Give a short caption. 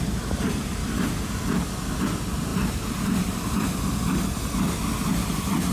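GWR Saint class 4-6-0 steam locomotive No. 2999 drawing slowly along a platform under steam.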